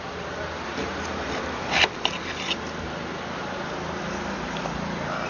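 A kitchen knife cuts through a raw sprouted potato: a few short, crisp cutting clicks, the loudest about two seconds in, as the blade slices and meets the plate. Under it runs a steady low engine hum, which grows louder near the end.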